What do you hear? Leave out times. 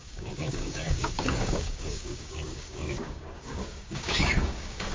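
Piglets squealing in loud high-pitched bursts as they are caught and carried by their hind legs.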